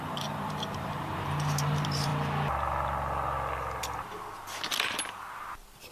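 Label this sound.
cable clamp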